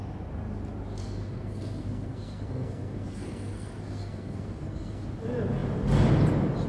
Eating sweet cake - Saturday afternoon at the empty passage pattiserie